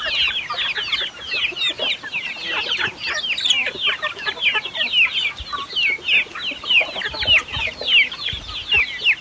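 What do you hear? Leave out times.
A flock of young, half-grown chickens peeping constantly: many short, high, falling chirps overlapping without a break.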